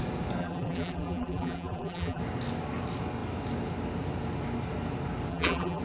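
Metal hand tools clicking against a 1938 Harley-Davidson Knucklehead's clutch: a run of light, sharp clicks about twice a second, then two louder metal clinks close together near the end.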